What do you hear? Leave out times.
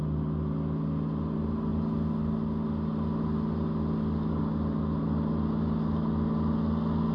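Gianni Ferrari PG280DW ride-on mower running steadily while cutting, its engine driving the 3x1 flail deck and collection auger. It grows slightly louder as the mower comes closer.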